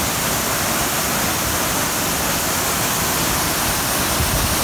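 A tall waterfall plunging into a pool, heard up close: a loud, steady rush of falling water.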